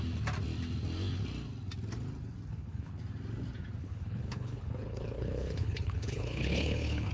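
Dirt bike being unloaded from a van down a metal ramp: clattering and scraping knocks of the bike and ramp, over the steady drone of motorcycle engines running, which rises in pitch at about four and a half to six and a half seconds in.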